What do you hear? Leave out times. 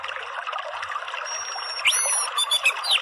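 Running water from a stream, steady throughout, with several short bursts of orange-headed thrush calls: quick runs of a few high chattering notes, the loudest sounds. The calls are the 'ngeriwik' chatter used to prompt caged thrushes to sing.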